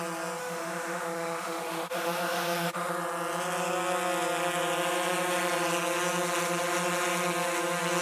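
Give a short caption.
Visuo XS809S Battle Sharks quadcopter flying close by.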